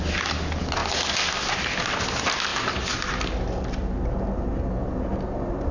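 A quiet sustained keyboard chord cuts off abruptly and is replaced by loud crackling, rustling noise over a steady deep rumble.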